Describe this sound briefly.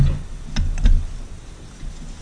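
Metal engine parts clicking and knocking as a piston and connecting rod are worked into a cylinder of a two-stroke outboard powerhead.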